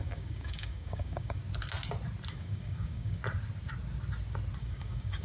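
An animal chewing a freshly killed rabbit: irregular sharp cracks and clicks of teeth on bone and flesh, loudest about two seconds in.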